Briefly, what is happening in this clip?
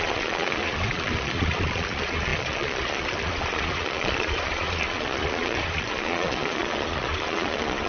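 River water running steadily.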